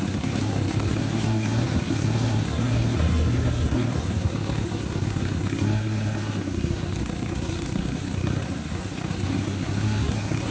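ATV engines running steadily at low speed, holding one unchanging pitch with no revving.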